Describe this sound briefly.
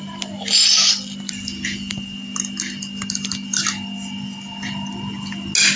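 Metal spoon clinking and scraping lightly on a ceramic plate as the last noodles are scooped up, over a faint steady hum.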